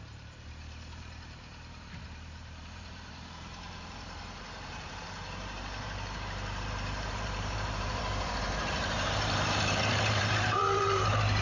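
Ford Model A's four-cylinder engine running as the car approaches and passes close by. Its hum grows steadily louder, and a short pitched tone sounds near the end as it goes by.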